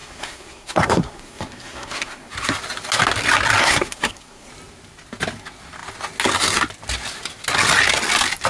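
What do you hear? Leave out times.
Split firewood being handled and knocked down onto a stack, with dry bark being torn and rustled into strips for tinder, in a small wooden room. A few sharp wooden knocks stand out.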